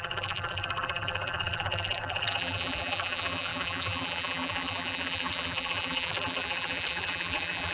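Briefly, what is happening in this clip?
MF Twin toy steam engine running steadily on live steam, driving the pulleys and spring belts of a Jensen 100 toy workshop, with the light ticking of the small belt-driven toy machines.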